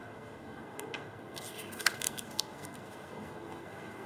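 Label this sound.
coat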